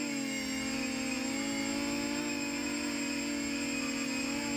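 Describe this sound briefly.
Versacopter 280 quadcopter's motors and propellers whirring in flight: a steady, loud pitched drone whose pitch wavers a little as the throttle changes.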